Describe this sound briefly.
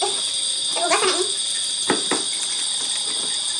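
A few sharp clicks and taps of food and utensils being handled at a tabletop electric grill.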